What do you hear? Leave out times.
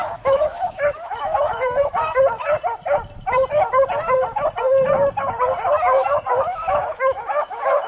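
A pack of beagles baying while running a rabbit's scent trail, many hound voices overlapping in a nearly unbroken cry.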